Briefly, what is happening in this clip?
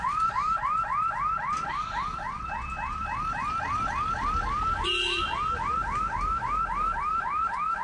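Level-crossing gate warning siren sounding as the boom barrier lowers.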